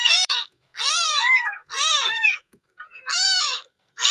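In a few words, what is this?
kitten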